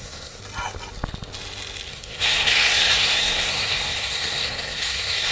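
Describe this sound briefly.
Rice-flour batter poured by the ladleful into the hot, oiled cavities of a pitha mould pan.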